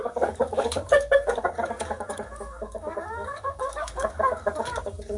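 Shamo chickens in a bamboo coop clucking, a busy run of short, repeated calls.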